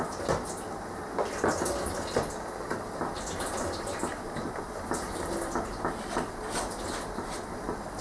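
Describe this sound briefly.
Thin stream of moonshine distillate trickling and dripping from the still's outlet tube through a plastic funnel into a plastic bottle. Irregular clicks and knocks of plastic PET bottles being handled run through it as a full bottle is swapped for an empty one and capped.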